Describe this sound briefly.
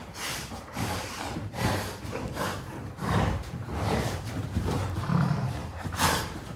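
A Labrador Retriever and a German Shepherd play-fighting over a pillow: repeated rough dog growls, mixed with scuffling and many short thumps of paws and bodies on a mattress.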